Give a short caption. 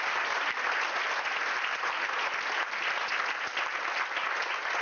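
Audience applauding: dense, steady clapping from many hands that holds at an even level throughout.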